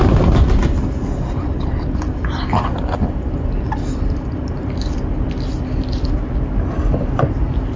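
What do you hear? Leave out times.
Shih Tzu dogs crunching and chewing carrot sticks.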